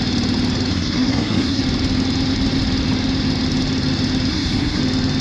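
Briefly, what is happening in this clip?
Small single-cylinder engine of a Snow Dog tracked snow machine running under load while towing a cargo sled.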